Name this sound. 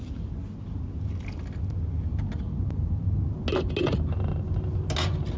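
pot lid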